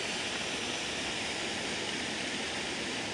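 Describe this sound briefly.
Steady, even rushing hiss of outdoor ambience, like moving water or wind, with no distinct events.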